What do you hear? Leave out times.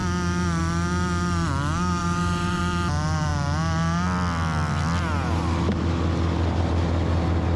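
Gas chainsaw revving up and cutting into a maple trunk in two bouts.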